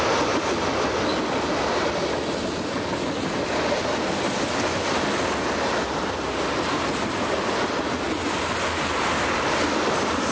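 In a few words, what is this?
freight train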